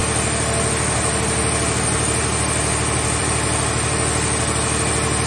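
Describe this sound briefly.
Steady running of a portable car-shell scrap baler's engine and hydraulic power unit as its grab arm lowers a scrapped car body into the press box.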